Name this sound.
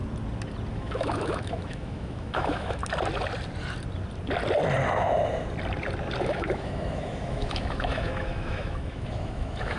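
fish splash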